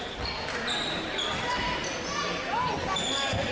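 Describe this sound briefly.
Basketball game on a gym's hardwood court: the ball bouncing, sneakers squeaking, and players and spectators calling out, all echoing in the hall.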